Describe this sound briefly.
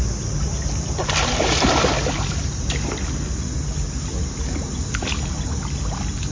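Hooked fish thrashing at the water's surface while being played on a float line.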